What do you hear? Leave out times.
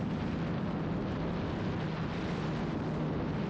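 Heavy wind noise buffeting the microphone at motorway speed, over a vehicle engine droning steadily at cruise.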